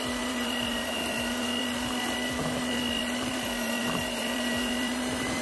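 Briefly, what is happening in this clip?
Geepas electric hand mixer running steadily at one speed with a motor whine, its beaters churning through flour and cocoa as they are mixed into wet cake batter.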